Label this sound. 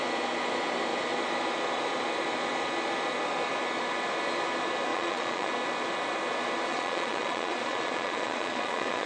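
fan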